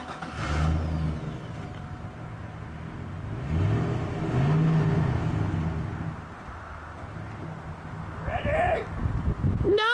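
Car engine revving: a short rev about a second in, then a longer rise and fall in pitch around the middle.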